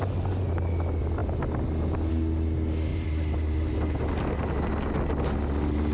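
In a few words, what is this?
motorcycle engine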